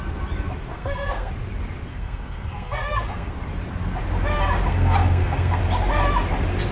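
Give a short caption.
Chickens calling off and on.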